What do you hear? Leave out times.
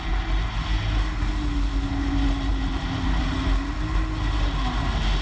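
Jet ski engine running hard at speed, its pitch swinging up and down again and again as the throttle is eased and opened, over a steady rush of water and wind.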